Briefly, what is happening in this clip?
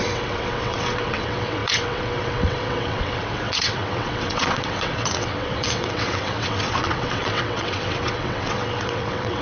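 Old metal screws clinking as they are picked out of a pile and dropped one by one into a plastic sorting tray: irregular light clicks and small rattles, over a steady background hum.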